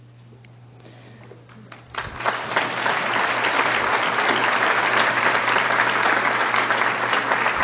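Audience applauding. After near silence, the clapping starts about two seconds in and stays steady.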